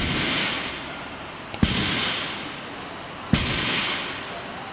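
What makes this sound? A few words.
barbell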